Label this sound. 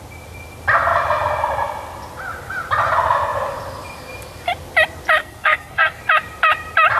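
wild turkey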